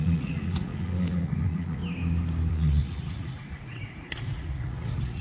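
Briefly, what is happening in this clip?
Steady, high-pitched chorus of insects trilling without a break, over a low uneven rumble and a few faint clicks.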